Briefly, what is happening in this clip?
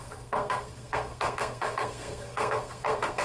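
Chalk tapping and scratching on a blackboard as a line of words is written.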